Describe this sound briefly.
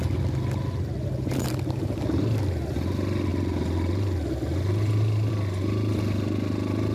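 Motorcycle engine running at low speed as the bike rolls slowly over a dirt track.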